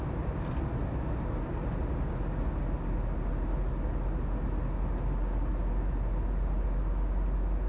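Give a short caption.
Steady cabin noise of an Airbus A321neo in flight: a constant rush of airflow and engine drone.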